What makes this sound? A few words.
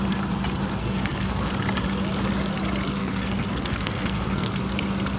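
ambience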